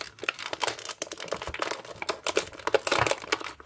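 Thin clear plastic packaging crinkling and crackling as it is handled, in a quick irregular run of crackles that is busiest about three seconds in.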